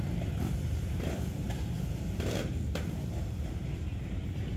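Motorcycle engines running at low revs: a loud, steady, low rumble, with a few brief swells and a sharp click about two and a half seconds in.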